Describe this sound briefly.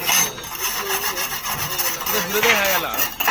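Shuttering panels scraping and rubbing as a worker slides and handles them on a stack.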